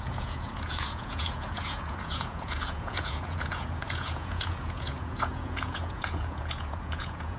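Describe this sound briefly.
A Samoyed crunching and chewing a slice of raw apple.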